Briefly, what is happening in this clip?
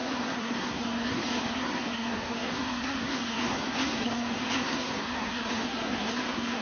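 Harsco TR10 tie-replacement machine running steadily, with its engine and hydraulics making a constant hum. A few light sharp clicks come through now and then.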